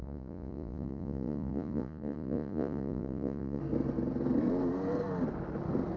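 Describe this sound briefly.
Dirt bike engine heard close up from a helmet-mounted camera as it is ridden on a trail, its revs rising and falling again and again.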